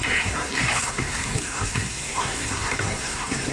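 Soondae bokkeum stir-frying on a hot flat steel tray, sizzling as metal spatulas toss it and scrape and clink against the tray several times.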